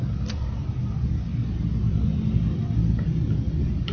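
A steady low rumble, with one sharp click about half a second in.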